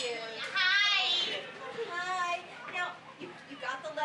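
High-pitched voice giving two drawn-out, wavering cries, about one and two and a half seconds in, amid other voices.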